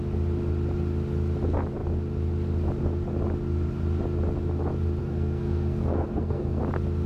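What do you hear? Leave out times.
Tour boat's engine running at a steady cruise, a constant low drone.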